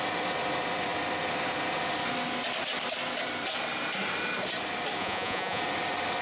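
Double cap ridge roll forming machine running steadily as coated steel sheet passes through its forming rolls: a constant mechanical hum with a steady whine, with a few sharper clicks and rattles around the middle.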